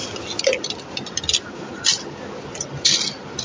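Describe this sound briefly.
Aquarium gravel clinking and rattling against a clear plastic jar as it is added, in scattered short clicks.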